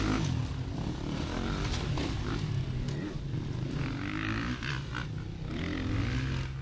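Enduro motorcycle engines revving hard, the revs rising and falling again and again as the bikes accelerate across the empty pool and up its steps.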